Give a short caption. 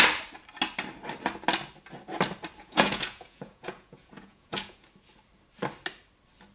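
A plywood board with bolts through it knocked and clinked into place on the metal frame of a car seat base, with a dozen or so irregular sharp knocks and metallic clinks.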